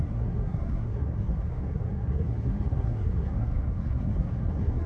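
Steady low rumble of engine and tyre road noise, heard from inside the cab of a vehicle driving along a highway.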